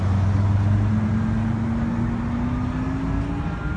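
Road traffic: a vehicle's engine hum slowly rising in pitch as it passes. A faint siren begins to wail near the end.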